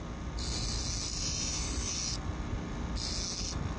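Bench grinder wheel grinding the broken tip of a steel carving knife blade: two light touches give a hissing rasp, the first about two seconds long, the second brief, over the grinder motor's steady hum. The tip is being ground flat with a light touch so as not to overheat the steel.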